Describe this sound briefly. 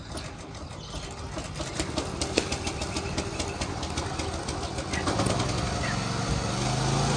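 Engine of a cricket pitch roller starting up.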